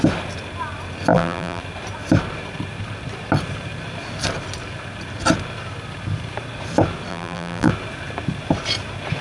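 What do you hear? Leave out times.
Cleaver slicing fresh ginger on a thick wooden chopping block.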